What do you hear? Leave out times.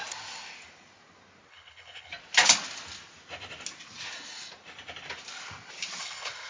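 Breathing and handling noises from someone kneeling on a plywood floor, measuring with a tape measure and marking with a pencil: irregular rustles and scrapes.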